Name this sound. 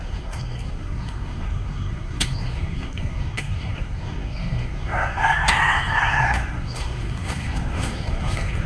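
rooster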